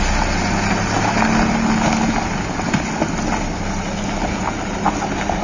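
Tata Nexon SUV's engine running low and steady as the car rolls slowly down a dirt track, with faint scattered ticks from the tyres on the ground.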